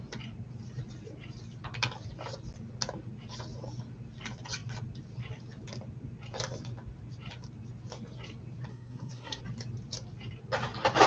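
Scattered light clicks and taps from small objects being handled, with a brief louder rustle about 10.5 seconds in, over a faint steady low hum.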